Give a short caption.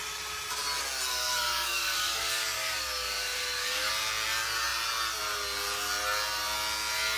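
Angle grinder cutting a black plastic valve box, its motor whine dipping and recovering again and again as the disc bites into the plastic.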